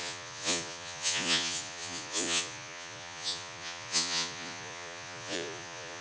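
Crabs in coconut milk boiling in a frying pan: scattered soft pops and ticks of bursting bubbles, irregular, over a faint low hum.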